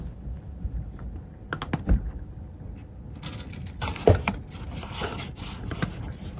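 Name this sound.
cat kibble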